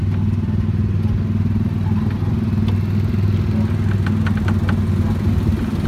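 Steady low mechanical hum, like a running motor or engine, with a few light clicks about four seconds in.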